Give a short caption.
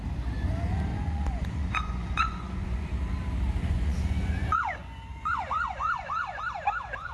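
Emergency vehicle siren.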